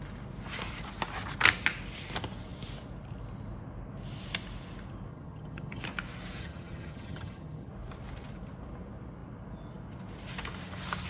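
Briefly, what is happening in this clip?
Paper instruction sheet rustling and crinkling as it is handled and folded, in irregular bursts with sharp crackles.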